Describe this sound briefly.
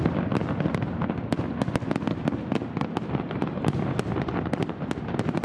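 Large aerial fireworks display: a continuous barrage of shell bursts and crackling.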